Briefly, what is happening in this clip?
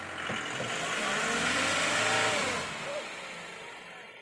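Mahindra Bolero pickup's engine revving hard under load as the truck pulls up a muddy slope.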